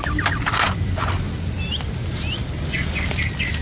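A few clicks and knocks of plastic toy cars being set into a plastic basket of toys in the first second. Then a few short, high bird chirps around the middle.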